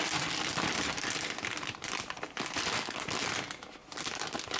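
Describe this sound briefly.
Plastic packaging crinkling and rustling as it is handled and unwrapped.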